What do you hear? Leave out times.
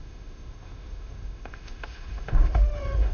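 Low wind rumble on the microphone and light clicks of rod and reel handling in a fishing boat.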